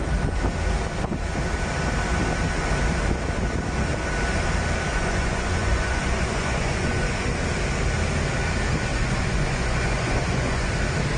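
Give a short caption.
2 MW gas burners firing on large horizontal steel boilers.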